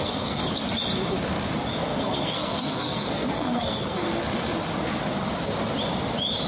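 Small birds chirping, a scatter of short high calls in clusters, over a steady background hiss.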